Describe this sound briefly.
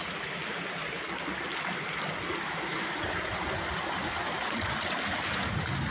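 River water rushing over rocks in a steady, even hiss.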